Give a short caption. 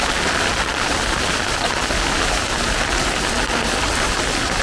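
Steady rain falling and pattering on surfaces, with scattered sharper drop ticks, a few of them louder.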